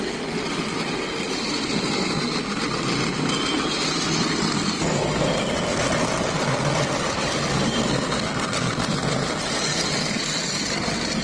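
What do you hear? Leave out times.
Battery-powered plastic toy trains running on plastic track.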